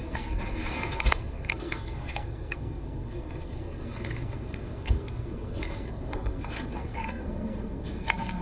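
Airport terminal ambience: a steady low hum with scattered light clicks and ticks, and two dull thumps, about a second in and a little past the middle.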